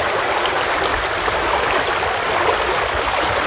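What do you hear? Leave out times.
Shallow creek running over a stony riffle: a steady rush and babble of flowing water.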